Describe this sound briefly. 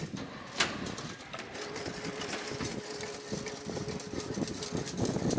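Chain link fence-making machine running, a steady motor hum with fast rattling of the wire.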